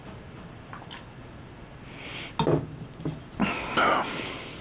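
Pull-tab of a Victor Allen's Twix iced coffee can snapped open with one sharp crack about halfway through, followed by a couple of softer clicks and a short hiss.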